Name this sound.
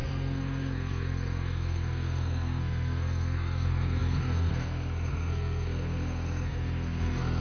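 rotary engine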